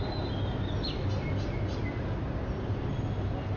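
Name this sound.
bird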